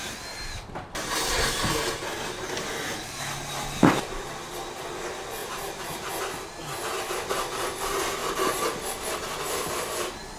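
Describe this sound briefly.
Rasping, sawing-like noise of tools at work.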